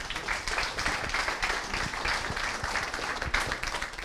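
Audience applauding, a dense patter of many hands clapping that starts abruptly and holds steady.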